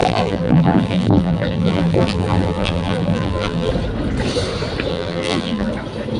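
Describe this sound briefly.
Close-up eating sounds: wet chewing and lip smacking of rice and fish curry eaten by hand.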